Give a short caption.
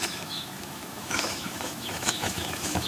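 Small plastic clicks and taps of a power plug being worked into a kayak's power port socket.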